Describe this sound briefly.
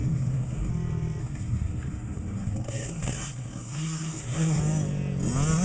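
Small 50cc two-stroke motocross bike engines revving, the pitch rising and falling again and again as the bikes accelerate and ease off around the track.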